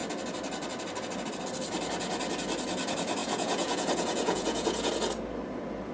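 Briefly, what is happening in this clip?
Stabilo CarbOthello chalk-pastel pencil scratching across pastel paper in quick, continuous hatching strokes. It breaks off for a moment a few times when the pencil lifts.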